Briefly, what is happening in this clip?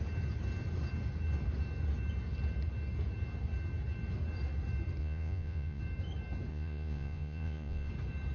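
Freight train's loaded gondolas and flatcars rolling steadily past, their wheels rumbling over the rails, with a constant high-pitched ringing held above the rumble.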